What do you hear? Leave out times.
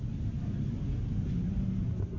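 Steady low rumble of background noise, with a couple of faint clicks.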